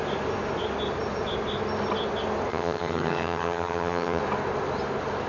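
Honeybee colony in an opened hive, buzzing steadily with an even hum.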